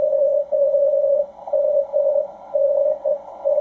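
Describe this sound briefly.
A Morse code (CW) signal heard through an HF ham transceiver's speaker: a single mid-pitched tone keyed in short and long elements. It alternates with stretches of receiver hiss that changes level in steps.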